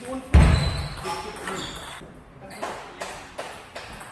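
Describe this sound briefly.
Table tennis ball clicking off bats and the table during a rally.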